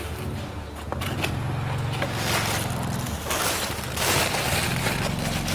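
Clear plastic bag crinkling and rustling as it is opened and handled, in loud bursts about three and a half and four and a half seconds in and again near the end, over a steady low hum.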